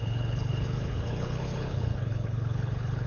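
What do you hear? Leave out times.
Motorcycle engine running at low speed under light throttle, with a rapid low exhaust pulse.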